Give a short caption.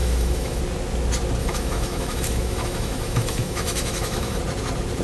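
Pen scratching on paper.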